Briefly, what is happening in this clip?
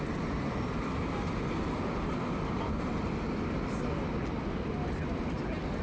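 City street traffic: a steady hum of car engines and tyres, with indistinct voices of passers-by.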